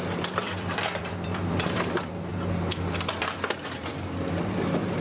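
LMD280 car dismantling machine's hydraulic arm crushing and tearing a car body: metal crunching and snapping in an irregular string of sharp cracks, over the machine's steady low drone.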